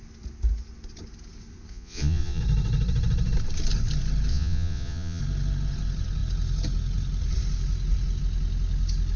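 1999 Ford F-250 Super Duty's 7.3-litre Power Stroke turbo diesel V8 starting: it catches suddenly about one and a half seconds in, swells up briefly, then settles into a steady idle. It starts with no problems.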